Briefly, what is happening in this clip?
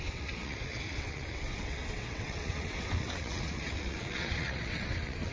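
Wind buffeting the phone's microphone outdoors: a steady low rumble with a hiss over it, with no distinct tones or events.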